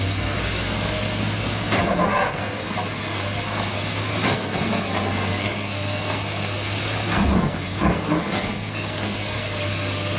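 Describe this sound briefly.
Sany SY215C hydraulic excavator running steadily at working revs, with repeated irregular knocks and crunches of concrete and brick rubble as the bucket breaks into the building.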